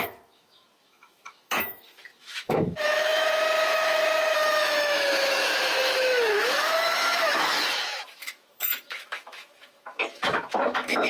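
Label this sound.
metal file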